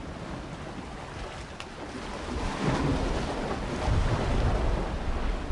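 Wind buffeting the microphone over waves washing against the rocks, louder from about halfway through.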